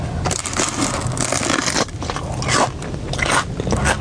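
Close-miked biting and chewing of a crisp fried fruit pie, its crust crunching and crackling in a run of short, uneven crunches.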